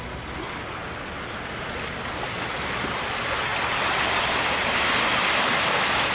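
Small waves washing onto a sandy beach, the surf swelling to its loudest shortly before the end and then easing off.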